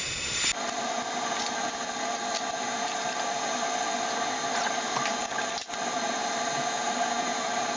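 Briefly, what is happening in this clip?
Electric wood router running and cutting hardwood, a steady high-pitched whine that changes character several times as one cut gives way to another.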